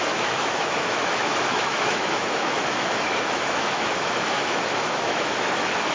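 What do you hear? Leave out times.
Steady, even rushing noise of wind and small waves on a lake.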